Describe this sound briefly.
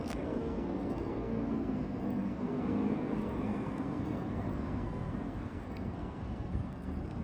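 Steady city road-traffic noise.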